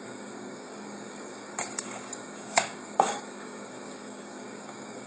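Four light clicks of a measuring spoon tapping against a bowl and fork as canned pumpkin is scraped off into the dry ingredients, over a faint steady room background.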